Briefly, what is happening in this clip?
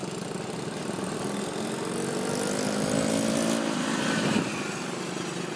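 Mini ATV's small engine running steadily.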